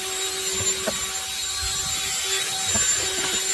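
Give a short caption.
Cordless drill spinning a round bristle scrub brush against a vinyl car door panel, running in two steady whirring bursts.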